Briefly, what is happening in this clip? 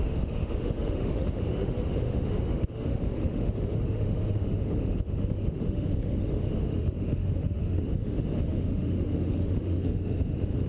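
Motorcycle engine running steadily at road speed, heard from a camera mounted on the bike, with heavy wind rush on the microphone.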